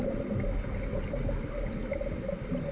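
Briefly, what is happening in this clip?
Underwater noise heard through a submerged camera: a steady low rumble and hiss.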